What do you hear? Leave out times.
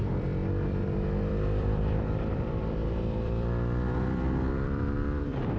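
Yamaha Sniper 150's single-cylinder four-stroke engine accelerating on the road, shifting up through the gears.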